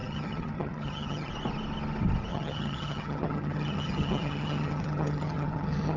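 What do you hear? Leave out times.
Boat motor running steadily with a low hum.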